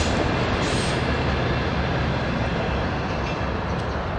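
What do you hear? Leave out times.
Train rolling past on the rails, its wheel and rail noise steadily fading as it moves away.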